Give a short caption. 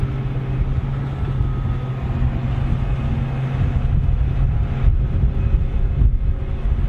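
John Deere self-propelled forage harvester running under load while harvesting maize: a steady, loud engine drone with a constant low hum.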